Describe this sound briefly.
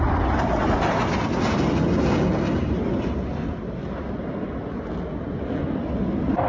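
Jet noise from a formation of U.S. Navy F/A-18 Super Hornets flying overhead.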